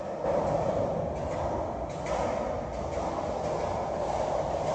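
Steady, echoing roar of an underground pedestrian tunnel, a rail-like rumble with no distinct events.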